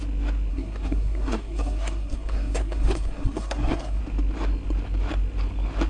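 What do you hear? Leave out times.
Freezer frost being bitten and chewed: crisp, irregular crunching and crackling.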